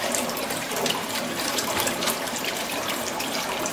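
Small electric underwater thruster running just below the surface of a water-filled sink, churning and splashing the water steadily with a fine crackle. It is running on power from a salt-water fuel cell.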